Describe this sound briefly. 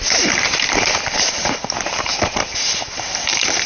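Handling of plastic makeup tubes and packaging: a run of small clicks, taps and crinkly rustles.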